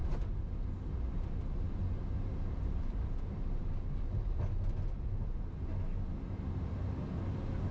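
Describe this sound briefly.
Caterpillar 335 Next Gen hydraulic excavator's diesel engine running steadily under work, with a few sharp knocks.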